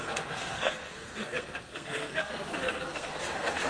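Studio audience laughing, trailing off into scattered chuckles and murmurs after a punchline.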